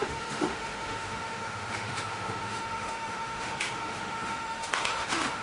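Cardboard boxes being broken down and handled: scattered crackles, rustles and knocks of cardboard, the loudest near the end, over a steady faint electrical whine and hum.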